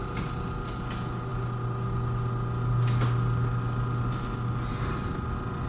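Chamberlain Whisper Drive garage door opener running as the door moves: a steady motor hum with a few clicks and rattles from the door.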